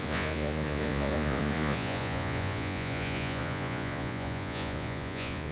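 Steady road traffic noise with indistinct voices in the background.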